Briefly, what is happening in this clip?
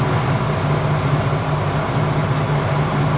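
KiHa 47 diesel railcar's engine idling steadily at a standstill, a loud, even low drone.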